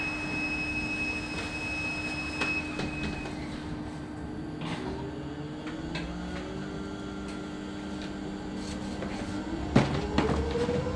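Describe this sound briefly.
Inside a moving electric bus: a steady drive hum with road noise.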